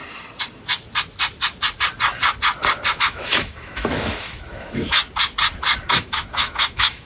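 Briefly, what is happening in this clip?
Faber-Castell Pitt big-brush pen strokes on paper.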